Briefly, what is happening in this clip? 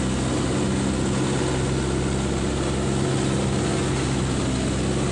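Mitsubishi 4DR5 four-cylinder diesel inboard engine of a flatboat running steadily at speed under way.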